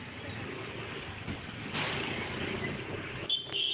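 Busy market street noise with traffic. About three and a half seconds in, a steady high-pitched tone starts and holds.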